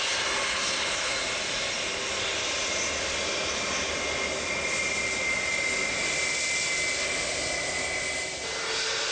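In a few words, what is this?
jet engine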